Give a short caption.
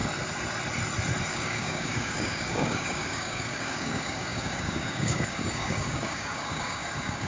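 SK-5 Niva combine harvester at work, its engine, threshing machinery and straw chopper running steadily with a thin high whine.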